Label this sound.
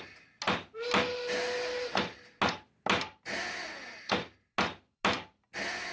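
knocks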